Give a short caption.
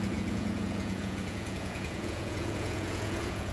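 John Deere 1520 tractor engine idling steadily at close range.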